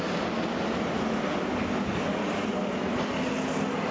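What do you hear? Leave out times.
A pack of speedway stock cars racing round the oval together, many engines running at once with their pitch rising and falling as the cars accelerate down the straights and lift for the bends.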